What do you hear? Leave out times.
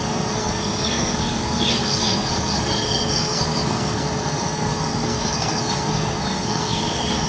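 Insects trilling in a chorus.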